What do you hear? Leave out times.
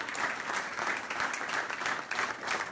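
Audience applauding.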